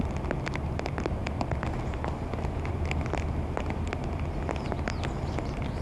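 Scattered raindrops starting to fall, heard as irregular sharp ticks and taps, several a second, over a low steady background rumble.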